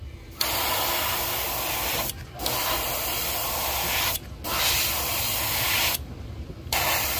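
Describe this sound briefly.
Airbrush spraying opaque white paint in short bursts.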